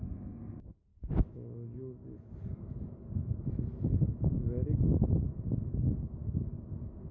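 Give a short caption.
A steady mechanical hum made of several constant tones.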